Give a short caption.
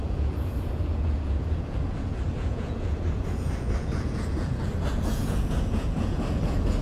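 Double-stack freight cars running over a wooden trestle bridge, steady wheel noise with regular clicks over rail joints.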